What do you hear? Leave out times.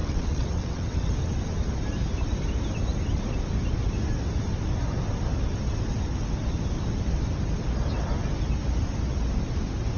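Steady high-pitched drone of insects over a low rumble.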